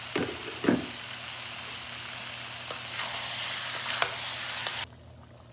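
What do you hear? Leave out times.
Chicken sizzling loudly in a hot wok on high heat.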